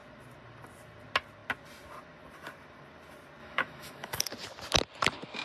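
Wooden blocks handled on a hard tabletop: scattered sharp clicks and knocks, bunching into a quick run of taps about halfway through, over a faint steady hiss.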